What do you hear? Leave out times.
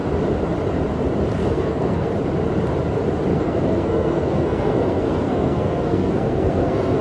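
Steady running noise of a New York City subway car in motion, heard from inside the car.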